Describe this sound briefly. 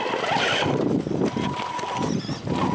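Axial SCX10 RC rock crawler's electric motor and geartrain whining as it is driven in surges over dirt, twigs and rock, with crunching and scrabbling from the tyres.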